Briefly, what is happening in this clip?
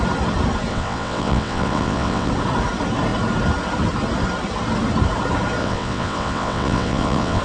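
Chevy Venture minivan's 3.4-litre V6 idling steadily while it warms up after a thermostat replacement, the cooling system waiting for the thermostat to open.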